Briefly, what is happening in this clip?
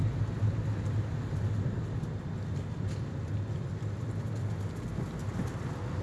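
Car engine and tyres rumbling steadily from inside the cabin while driving along a rough dirt track.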